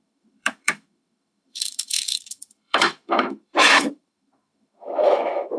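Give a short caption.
Small magnetic balls clicking sharply as they snap together, mixed with short rattling scrapes as blocks of balls are pushed and slid into place, in scattered bursts with pauses between.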